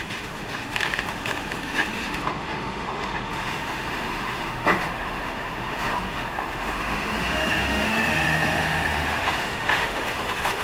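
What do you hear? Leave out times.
Ford F-450's 6.7-litre Power Stroke V8 turbo-diesel running as the utility truck is driven slowly around a lot.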